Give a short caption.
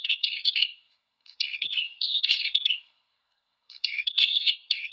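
Caged prenjak klawu, a small Indonesian warbler, singing vigorously.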